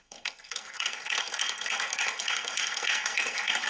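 Audience applauding: a few scattered claps that swell into steady applause within about the first second.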